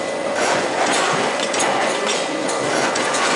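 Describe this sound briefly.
Conveyor packaging and labelling machinery running: a steady hum with irregular mechanical clicks and clacks.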